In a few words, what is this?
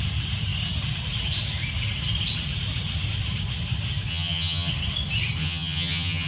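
bird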